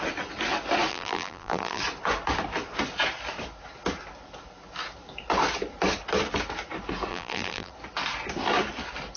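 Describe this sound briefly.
A metal fork scraping and clicking against an aluminium foil food tray: an irregular run of sharp taps and short scrapes as the tray is scraped out.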